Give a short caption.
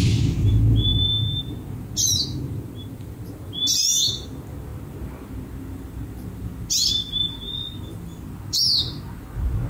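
Small songbird calling over and over.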